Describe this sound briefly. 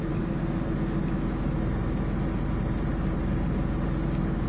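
Car engine running steadily, a low constant hum.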